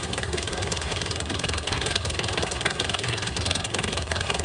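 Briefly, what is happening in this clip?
Antique tractor engines running as the machines drive slowly past, a steady low engine rumble with rapid fine knocking.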